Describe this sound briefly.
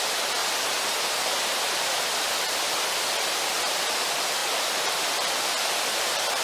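Steady rushing of river water, an even hiss-like roar that does not change.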